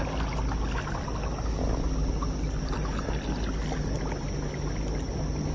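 Water trickling and splashing around a kayak hull as it is paddled, with scattered small drips and a steady low rumble underneath.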